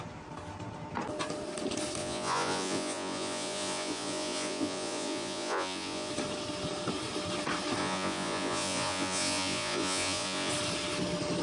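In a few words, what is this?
cookware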